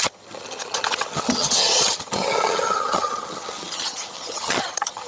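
Handling noise from a paintball marker and its air line: a sharp click at the start, a soft hiss in the middle, and a few more clicks and knocks, the loudest just before the end.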